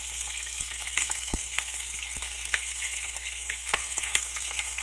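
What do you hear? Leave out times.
Eggplant pieces frying in hot oil in a frying pan.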